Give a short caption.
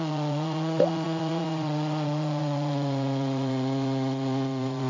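Maruyama two-stroke gasoline chainsaw running under heavy load in a thick log, its engine note held low and steady.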